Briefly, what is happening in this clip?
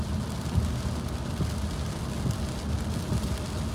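Steady road noise of a car driving on a wet highway in the rain, heard from inside the cabin: tyre hiss on the wet road and engine hum, with rain falling.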